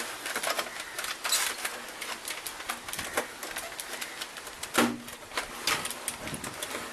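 Plastic top cover of an APC Back-UPS RS 600 being worked loose and slid off the unit: a string of small plastic clicks and scrapes, with one sharp knock about four and a half seconds in.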